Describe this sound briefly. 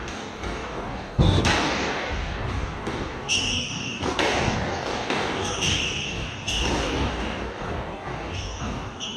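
A squash rally.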